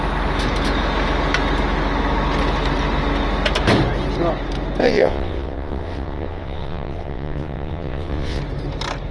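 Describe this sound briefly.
Heavy diesel truck engine idling steadily.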